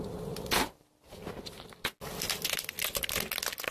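Car tyre crushing small objects on concrete: one sharp crack just under a second in, then after a short gap a rapid run of crackling and snapping as brittle plastic toys break under the tyre.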